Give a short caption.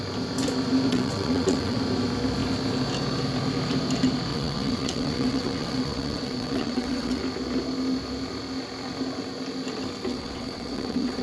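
A steady machine hum with a few light clicks and taps scattered through it.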